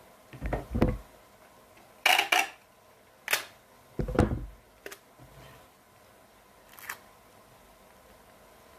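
Hands handling a black plastic sanding pad and a sheet of sandpaper on a workbench: a pair of dull knocks about half a second in, a few short sharp rasps of paper, then a heavier knock with scraping, and a faint click near the end.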